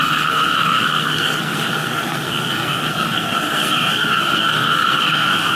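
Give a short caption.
Chorus of many frogs calling together from the rice paddies, a dense, unbroken sound at two steady pitches.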